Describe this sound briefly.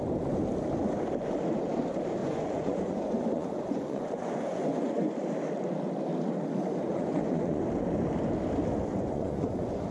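Steady rushing of wind on the microphone mixed with sea washing against the harbour rocks, loud and even throughout.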